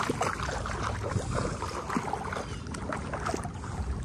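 Bare feet wading through shallow, grassy floodwater: a run of irregular splashing steps.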